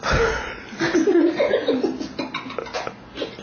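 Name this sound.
laughter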